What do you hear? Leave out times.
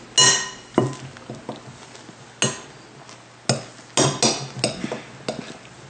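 Metal spoon knocking against the side of a glass mixing bowl while stirring soft melted marshmallows: about a dozen irregular clinks, some ringing briefly.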